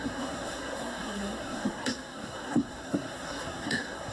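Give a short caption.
Metal spoon mashing cooked potato in a bowl.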